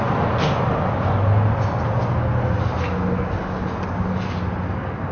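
Steady low mechanical hum with a few faint clicks.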